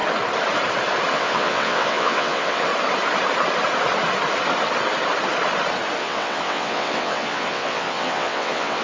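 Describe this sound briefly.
River water rushing steadily over rocks.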